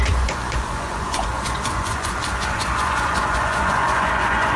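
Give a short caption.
Paintbrush dabbing and stippling on watercolour paper.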